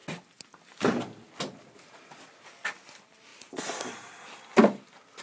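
Outdoor furniture being wrestled out of a basement: scattered knocks and bumps, a short scrape about four seconds in, and a louder bang near the end as the piece gets stuck.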